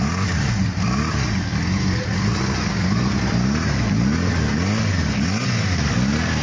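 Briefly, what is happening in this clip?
Motorcycle engines.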